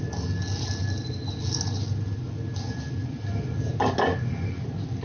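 Water dripping and squelching as soaked fried urad dal vadas are squeezed out by hand over a steel bowl. A little past three and a half seconds in, two short knocks in quick succession as a vada is laid into a glass dish of yogurt.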